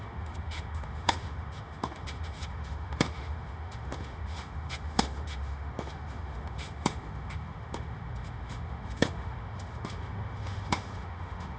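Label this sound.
tennis ball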